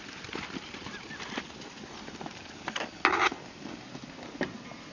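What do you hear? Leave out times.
Sheep hooves and a herding dog's feet pattering on a dirt pen floor as the flock is moved, in scattered irregular steps.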